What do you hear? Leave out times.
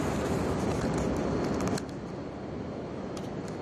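Steady outdoor city traffic noise, with a few sharp clicks.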